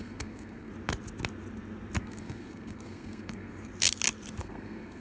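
Small plastic clicks and taps from hands handling gashapon toy capsules and their packaging on a tabletop, with a louder short burst of clatter about four seconds in.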